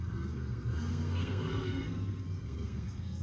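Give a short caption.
Monster truck's supercharged V8 engine running with a steady low rumble, with crowd voices and a few shouts over it.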